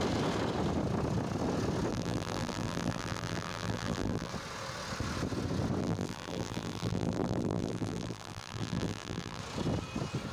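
Massey Ferguson 385 tractor's four-cylinder diesel engine running as it drags a rear scraper blade through mud and water.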